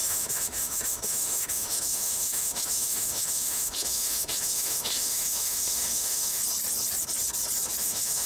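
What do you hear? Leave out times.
A small metal ram's face rubbed in figure eights on lubricated 600-grit sandpaper over a flat plate.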